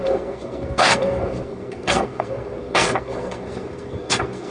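Sharp fixed-blade tradesman's knife slicing through a sheet of paper held in the air: about five short, crisp swishes roughly a second apart, a paper-slicing sharpness test.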